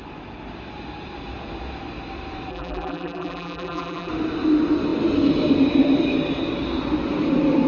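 Alstom Citadis tram approaching and passing close by, its running noise growing steadily louder and loudest from about halfway through. A faint electric motor whine falls gently in pitch as the tram slows.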